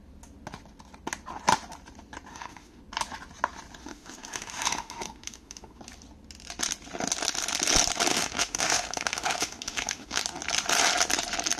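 Light handling clicks from a cardboard blind box being opened, then, from about six and a half seconds in, a foil toy bag crinkling loudly as it is handled and torn open.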